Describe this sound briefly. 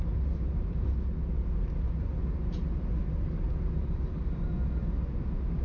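Cabin noise of an Airbus A319 taxiing: a steady low rumble from the engines and airframe at low taxi thrust, with a faint steady hum.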